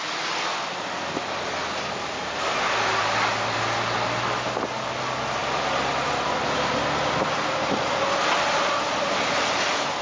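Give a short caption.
Inside the cab of a Mercedes-Benz Actros 1848 truck: its V6 diesel engine running as it drives slowly through town, over tyre and road noise.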